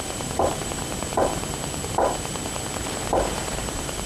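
A cut-down wooden shovel handle striking with slow, even taps, five in all about a second apart: the slow-tap bone-conditioning method.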